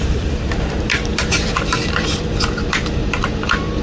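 A handful of faint, scattered clicks and light taps from hands handling an airsoft M4 rifle.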